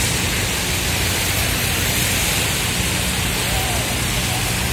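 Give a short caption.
Steady beach ambience: an even hiss of small waves and breeze, with faint distant voices.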